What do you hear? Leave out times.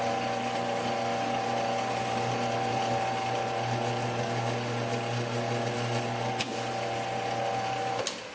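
Metal lathe running steadily with a motor hum while a tailstock die holder cuts an M6 thread on a steel stud.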